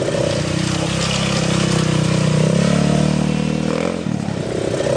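Quad bike (ATV) engines running and revving at low speed. The engine note drops sharply about four seconds in, then climbs again as another quad pulls away.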